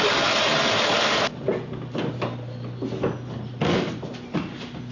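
A loud, even rushing noise that stops abruptly about one and a half seconds in, then clunks and knocks of the car's steel hood being handled, with a heavier thump a little before four seconds in.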